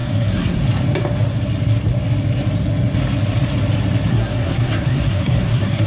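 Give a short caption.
Octopus pieces sizzling in a nonstick frying pan as they are stir-fried, with scattered short clicks and scrapes of a wooden spatula against the pan, over a steady low hum.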